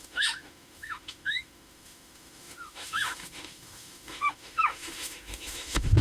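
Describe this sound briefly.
Newborn poodle puppy squeaking faintly.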